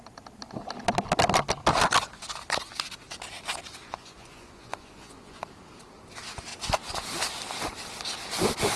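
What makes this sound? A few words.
camera handling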